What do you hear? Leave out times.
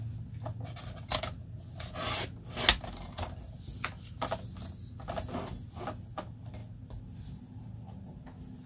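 Paper and a plastic paper trimmer handled on a tabletop: paper sliding and rubbing, with scattered clicks and knocks.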